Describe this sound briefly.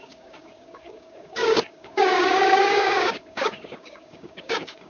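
Cordless electric screwdriver driving screws into plywood.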